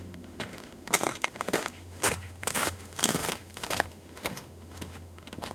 Bartlett, CA, USA - Walking on Owens Dry Lake
Metabolic Studio Sonic Division Archives:
Walking on dry salt flat of Owens Dry Lake. Recorded with Zoom H4N